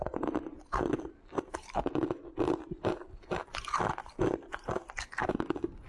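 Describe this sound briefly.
Close-up crunching of chunks of purple coloured ice being bitten and chewed.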